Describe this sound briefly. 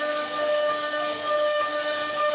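CNC router spindle running at a steady high-pitched whine while its bit cuts into wood, over a rasping cutting noise that rises and falls as the bit moves.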